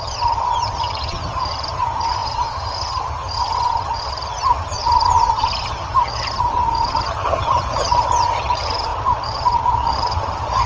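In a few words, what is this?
frogs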